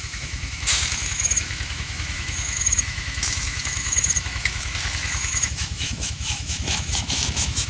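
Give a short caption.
Outdoor ambience.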